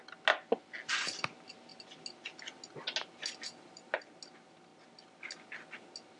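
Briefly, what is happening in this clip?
Rattan reed being forced through tightly woven reed, creaking and crackling as it rubs under the weavers.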